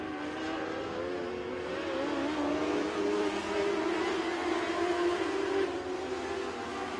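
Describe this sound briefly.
Several Mod Lite dirt-track race cars racing together at speed, their engines making a continuous high-pitched drone that wavers up and down in pitch as they go through the turns and pass.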